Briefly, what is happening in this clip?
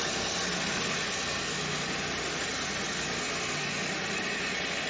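Diesel locomotive of a freight train pulling away, its engine running steadily over the noise of the train rolling on the rails.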